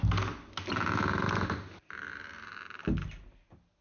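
A door being handled: a sharp knock, then a heavy thump, then two drawn-out scraping sounds and a final thump about two and a half seconds in.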